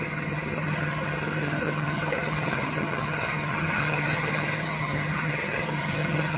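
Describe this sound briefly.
Airbus H145 helicopter running on the landing pad, its main rotor turning and its twin turbines running.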